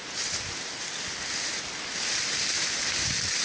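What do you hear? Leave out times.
Leaves and brush rustling close to the microphone, mixed with wind noise, as a person pushes through dense undergrowth.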